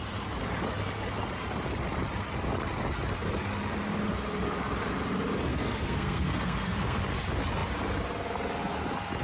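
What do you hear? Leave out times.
Lamborghini Huracán's V10 engine running in city traffic, its pitch rising and falling as it revs and eases off, over road and traffic noise.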